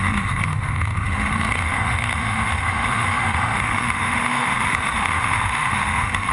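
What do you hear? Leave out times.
In-car sound of a Honda Civic Type R rally car's four-cylinder engine running hard at high revs, its pitch dropping and climbing again several times as the driver lifts and shifts through the corners. Tyre and wind noise are mixed with the engine.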